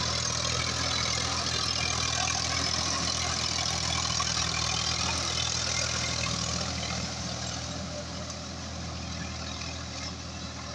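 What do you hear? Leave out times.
Sonalika tractor's diesel engine running steadily under load while pulling a cultivator through wet mud, with the splash and churn of its tyres in the muddy water.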